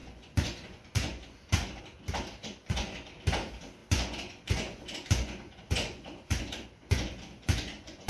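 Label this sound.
punching bag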